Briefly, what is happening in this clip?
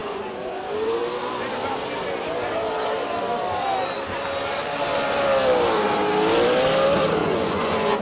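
Two drift cars' engines revving up and down as they slide through a turn in tandem, with tyres squealing and hissing.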